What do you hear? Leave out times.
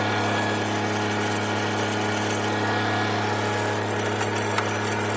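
Kubota tractor's diesel engine running at a steady, even pitch under load, driving a rear rotary tiller through the PTO as it tills the soil.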